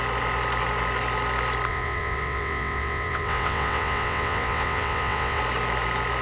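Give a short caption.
Lobster Elite tennis ball machine running, its electric motors giving a steady whine.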